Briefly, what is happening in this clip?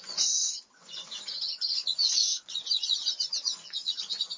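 Norwich canaries singing.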